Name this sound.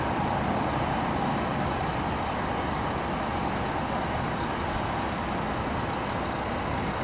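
truck engine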